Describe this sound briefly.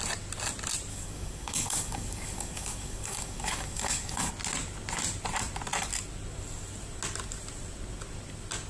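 Irregular light clicks and ticks of a Phillips screwdriver turning and loosening the bottom-cover screws of a Dell Latitude 7290 laptop.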